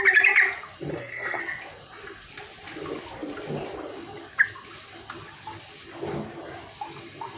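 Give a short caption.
Yellow-vented bulbul (trucukan) calling in short, loud, bubbling chattering phrases, three of them.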